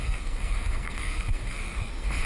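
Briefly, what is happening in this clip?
Low rumble of wind and handling noise on a body-worn camera's microphone, with scattered scrapes and knocks of a climber scrambling hand and foot over rock.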